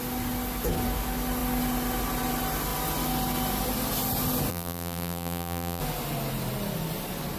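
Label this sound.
motor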